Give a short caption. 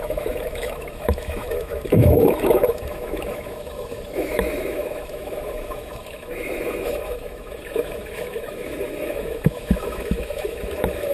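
Underwater sound of scuba divers in a pool, heard through a waterproof camera housing: a muffled steady hum with scattered clicks and the gurgle of regulator exhaust bubbles.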